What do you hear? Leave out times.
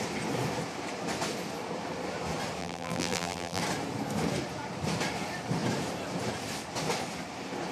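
Moving passenger train heard from inside the carriage: a steady running rumble and rush.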